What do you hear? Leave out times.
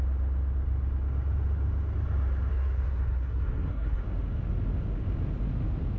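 A vehicle driving slowly along a paved road: a steady low engine and road rumble, whose pitch shifts a little several times.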